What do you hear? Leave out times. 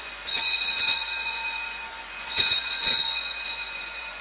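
Altar bells rung at the elevation of the consecrated host.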